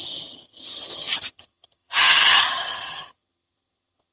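A person's breathy exhales close to the microphone, the last and loudest a long sigh about two seconds in, with one short sharp click between them. The sound then cuts off suddenly.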